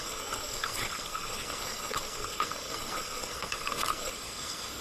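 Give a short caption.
Bamboo poles and wire being handled and tied into a bamboo fence: scattered knocks, clacks and rattles.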